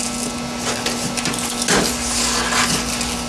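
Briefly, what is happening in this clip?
Adhesive application-tape masking paper being peeled off a painted surface and crumpled in the hand: intermittent rustling and crackling with scattered clicks.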